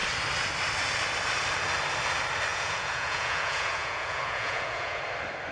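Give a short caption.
A Boeing 737's CFM56 jet engines as the airliner touches down and rolls out past.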